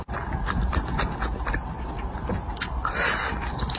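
Close-miked eating of crispy, sticky-glazed fried chicken: wet chewing with many sharp mouth clicks, then a louder crunchy bite a little after three seconds in.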